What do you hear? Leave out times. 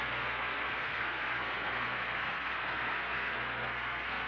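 Studio audience applauding, a steady wash of clapping heard through an old radio recording with a low hum beneath it. The applause gives way just as a man begins speaking.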